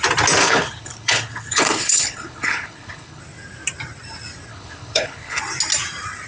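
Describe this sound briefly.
Irregular sharp metallic clicks and taps of a wrench on the centre bolt of a Toyota 2C engine's timing-belt idler pulley as the bolt is worked loose. The pulley is coming off because its bearing is noisy and due for replacement.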